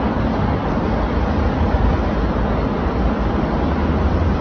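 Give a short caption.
Steady rush of a rain-swollen stream running high and muddy, an even noise with a strong low rumble and no breaks.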